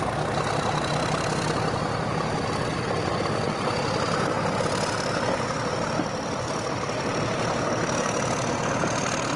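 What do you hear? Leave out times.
Heritage diesel locomotive engine running steadily under load, with a high whine that climbs slowly and evenly in pitch over the last two-thirds.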